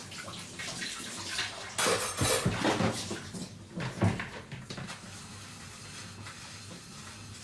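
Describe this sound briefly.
Dishes being washed by hand in a kitchen sink.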